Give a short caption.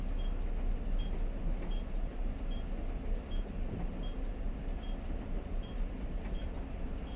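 Steady low engine rumble and cabin noise of a city bus riding in the rain, heard from inside.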